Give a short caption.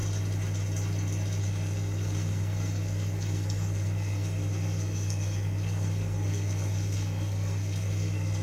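Running aquarium equipment: a steady low electric hum from the pump, with the even hiss and bubbling of water being churned and aerated at the surface.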